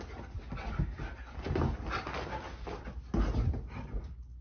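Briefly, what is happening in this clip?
Dog panting in a rhythmic run of breaths.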